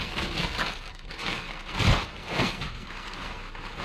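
Masking paper and tape being ripped off a freshly painted truck cab window and crumpled: a run of irregular paper crackling and rustling, loudest about two seconds in.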